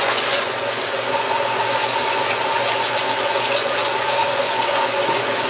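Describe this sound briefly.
Water rushing and splashing through a car's cooling system during a coolant flush, with the engine running.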